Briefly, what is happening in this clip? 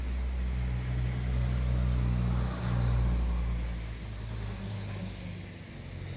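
Road traffic on wet pavement.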